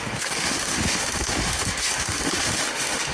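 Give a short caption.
Bicycle riding along a road, heard from a handlebar-mounted camera: wind rumble on the microphone with frequent small clicks and knocks from the bike.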